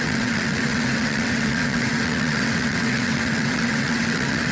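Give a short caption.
Steady machine hum: one constant low tone over an even hiss, with no changes or separate events.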